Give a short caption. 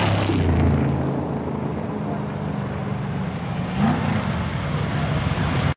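A drag-racing car's engine at full throttle, launching and running down the strip.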